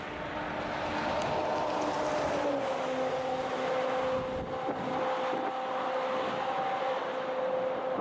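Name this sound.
traffic and train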